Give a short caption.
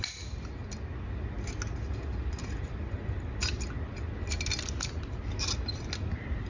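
Small metal and plastic clicks and clatters from a toy Volvo BM 5350 articulated dump truck being handled and turned over in the hands, its joints and parts shifting. The sharp clicks come in scattered clusters over a low steady hum.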